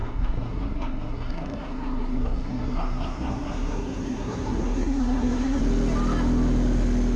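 Busy street ambience: passers-by talking over traffic noise, with a motor vehicle's steady low engine hum building from about two and a half seconds in.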